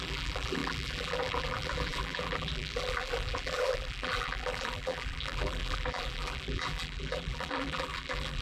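Sliced courgette dropping from a container into a frying pan of hot olive oil and onions, sizzling gently on a low heat, with many irregular light clicks and scrapes as the slices land and shift.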